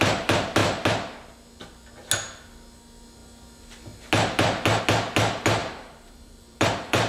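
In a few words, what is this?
hammer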